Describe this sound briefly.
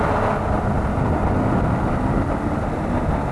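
Honda motorcycle engine running at a steady cruise, with wind rushing over the microphone.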